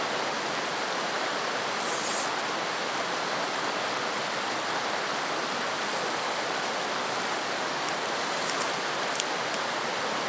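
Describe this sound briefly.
Rushing water of a fast, rocky mountain stream running over boulders: a steady, even rush that does not change.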